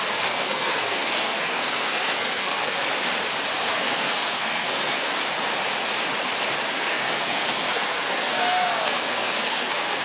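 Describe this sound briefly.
Whitewater of a river rapid rushing steadily and loudly.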